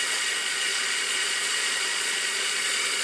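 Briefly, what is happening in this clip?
Electric coffee grinder running steadily, grinding beans into a pot.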